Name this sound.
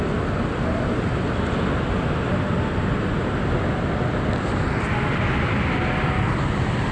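background noise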